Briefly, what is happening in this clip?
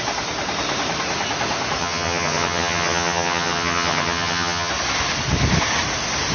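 Pressure washer jet spraying water onto a scooter: a steady hiss of spray over a low motor hum.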